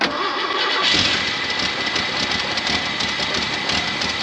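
Ford 300 cubic-inch inline-six starting up suddenly and then running steadily.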